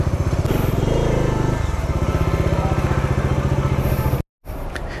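Bajaj Dominar 400's single-cylinder engine running at low speed and idling as the bike pulls up, its pitch rising and falling once about a second in. The sound cuts off abruptly near the end.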